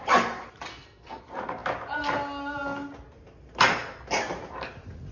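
Toy dinosaur skeleton knocking against a tabletop: two sharp knocks about half a second apart at the start and two more about three and a half seconds in, with a short held voice sound in between.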